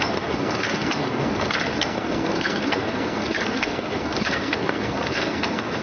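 Dakiou-N paper cup forming machine, gearbox-driven, running at production speed: a steady mechanical clatter of quick, repeated clicks and knocks from its indexing turntable and forming stations.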